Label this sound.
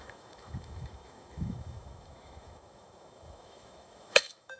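golf club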